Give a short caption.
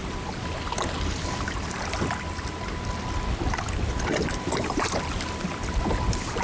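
Choppy lake water slapping and lapping against a plastic fishing kayak's hull in irregular splashes over a low steady rumble.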